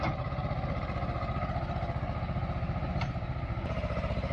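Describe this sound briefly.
Old Escort tractor's diesel engine idling with an even, rapid firing beat.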